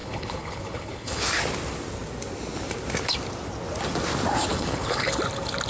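A short fishing pole swished up to strike a bite, then a sharp click and light splashing and rustling as a small sharpbelly is drawn out of the water.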